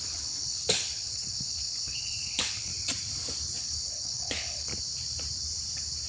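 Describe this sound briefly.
A steady, high-pitched drone of insects, broken by irregular thuds and knocks as oil palm fruit bunches are pitched up into a truck's cargo bed.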